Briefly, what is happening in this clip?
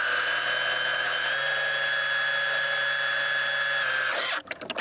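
Mini RC boat's motor running at speed, a steady high whine picked up close by the camera riding on the boat.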